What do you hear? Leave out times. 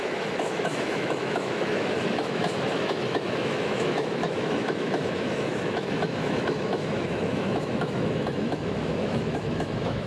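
A long train of empty cement hopper wagons rolling past close by, wheels clattering over the rail joints.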